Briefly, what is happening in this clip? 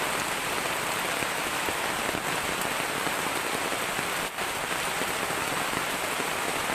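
Heavy tropical downpour falling on forest foliage and leaf litter, a steady dense hiss of rain.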